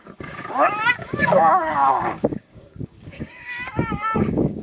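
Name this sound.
hyena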